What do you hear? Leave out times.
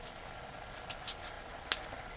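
Insulated electrical wires being handled and bunched together in a plastic junction box: a few sharp ticks.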